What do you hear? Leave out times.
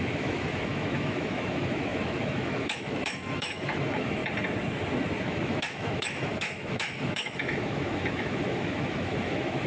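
Hammer blows on the jammed impeller of a cement roto packer, trying to knock out a stuck bolt that will not come free. A few scattered strikes come first.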